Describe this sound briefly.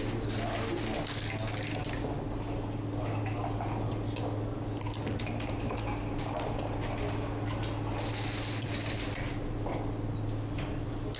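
Backgammon checkers clicking and scraping on the board as they are moved, picked up and stacked during the bear-off, in many small irregular clacks over a steady low hum.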